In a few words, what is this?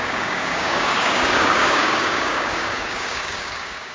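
vehicle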